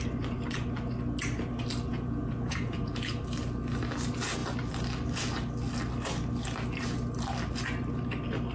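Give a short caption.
A person chewing and biting food close to the microphone, with many small irregular crunches and mouth clicks, over a steady low hum.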